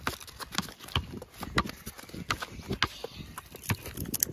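Basketball bouncing on a hard court: irregular dull thumps, roughly one to two a second, with footsteps between them.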